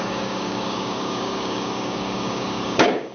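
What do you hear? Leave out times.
Air compressor running while inflating an ATV tire, starting abruptly.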